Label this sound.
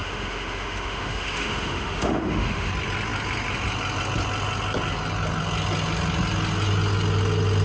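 diesel engine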